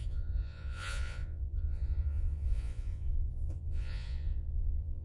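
A man breathing audibly through his nose, with a handful of short exhales and sniffs about a second apart, over a steady low rumble inside a truck cab.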